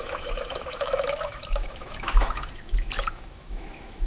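Juice from a can of sliced beets pouring into a saucepan of vinegar, sugar and water, then a few separate splashes in the second half as the beet slices drop into the liquid.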